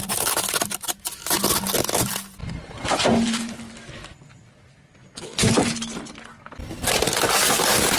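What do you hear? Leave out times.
Objects being crushed under a car tyre one after another: about ten separate bursts of cracking and crunching, among them a plastic toy bus breaking, each cut off abruptly.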